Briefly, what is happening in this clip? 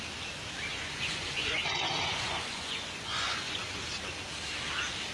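Birds chirping over and over in short high calls, with faint distant voices.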